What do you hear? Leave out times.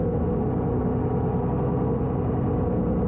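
Case IH Puma 240 tractor's six-cylinder diesel working under load while pulling a reversible plough, a steady drone with a held whine.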